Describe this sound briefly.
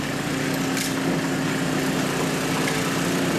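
Tecumseh HSSK40 4 hp Snow King four-stroke engine on a Troy-Bilt snowblower, running steadily while under a snow-clearing load test after its carburetor rebuild.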